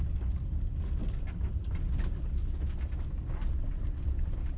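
Steady low engine and road rumble from inside the cab of a Roadtrek Zion camper van driving slowly, with a few light clicks and rattles.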